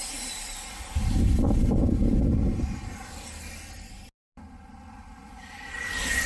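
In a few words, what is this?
bicycles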